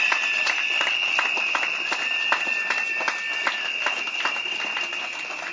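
Crowd applauding with scattered hand claps, over a shrill whistle held steadily throughout and a second, lower whistle tone sounding twice for a second or two each. The applause eases off toward the end.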